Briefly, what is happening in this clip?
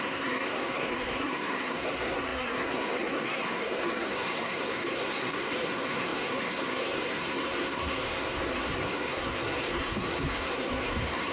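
Steady machine hum of a pond aerator running, over a hiss of spraying water.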